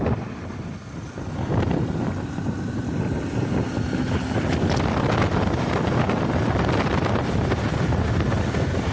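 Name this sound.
wind noise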